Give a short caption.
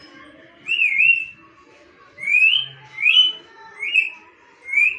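African grey parrot whistling.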